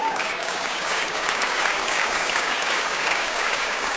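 Live audience applauding, a dense steady patter of many hands clapping.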